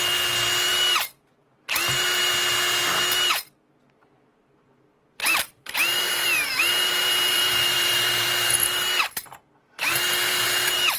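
Ryobi PBLHM101 cordless drill pre-drilling pilot holes through a strike plate's screw holes into the wooden door jamb and framing behind it. The motor runs in four bursts of steady whine with short stops between, and the pitch dips briefly as the bit loads up about six and a half seconds in.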